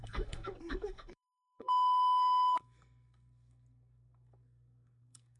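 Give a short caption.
Talking and laughing voices cut off abruptly.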